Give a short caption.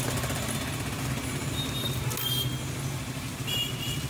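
Steady roadside traffic noise with a motor vehicle engine running nearby, a low hum that holds throughout. A few light clicks and short high tones come through over it.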